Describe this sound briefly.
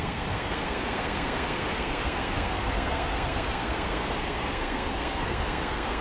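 Fast-flowing stream rushing over rocks in rapids: a loud, steady wash of white water.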